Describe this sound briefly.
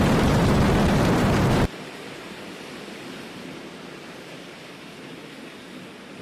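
Road and traffic noise on wet streets, heard from a moving car.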